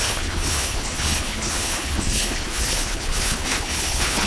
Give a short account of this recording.
Paseo por los alrededores de la casa, Grillos, Cigarras y campanas